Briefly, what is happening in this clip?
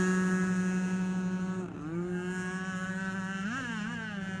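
Radio-controlled speedboat's motor running flat out at a high, steady pitch, dipping and climbing back in pitch a few times as the boat turns and throws spray.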